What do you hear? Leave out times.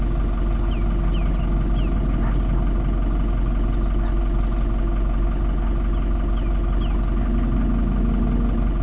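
A vehicle engine idling steadily, a constant hum of several steady tones.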